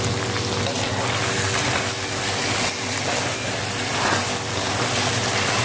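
Chopped chicken gizzards and liver sizzling steadily in a wok as the sauce cooks down. A wooden spatula stirs and scrapes through them partway through.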